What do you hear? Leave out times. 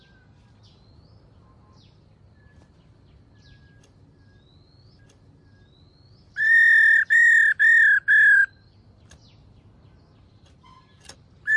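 Black-throated laughingthrush giving loud, repeated whistled calls.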